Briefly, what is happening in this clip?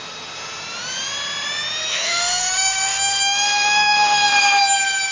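Radio-controlled Learjet 45 model's jet motors whining, rising in pitch as they throttle up for the takeoff roll.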